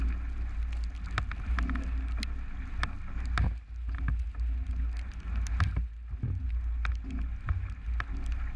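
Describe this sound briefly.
A 29er skiff planing fast in strong wind, heard through a boat-mounted action camera: heavy wind buffeting on the microphone over rushing water and spray slapping the hull and lens, with frequent short knocks.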